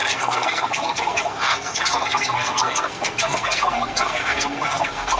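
Dress fabric rustling and scraping as it is handled and spread over a sewing machine table: a dense stream of irregular soft scratches and rustles.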